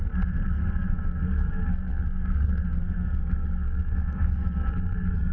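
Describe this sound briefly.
Road bike rolling along asphalt at speed: a steady rush of wind over the bike-mounted camera's microphone mixed with the hum of the tyres on the road, with no changes.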